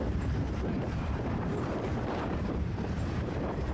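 Strong wind buffeting the microphone over the steady rumble of a passing CSX intermodal freight train.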